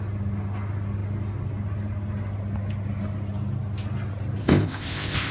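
A steady low hum, with a single sharp knock about four and a half seconds in, followed by about a second of rustling.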